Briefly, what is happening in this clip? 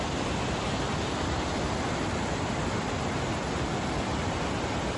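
Waterfall plunging into a rocky pool and the river rushing below it: a steady, loud rush of falling water that never lets up.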